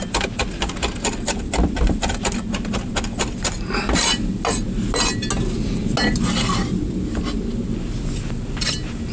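Kitchen utensils clicking and clinking against a bowl while seasoning and herbs go into a meat marinade. The handling starts as a run of small quick clicks, a few louder separate clinks follow about three and a half to six seconds in, and it turns faint after that.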